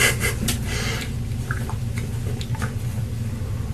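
A person's faint breathing, a few quick breaths in the first second, then only small quiet handling clicks.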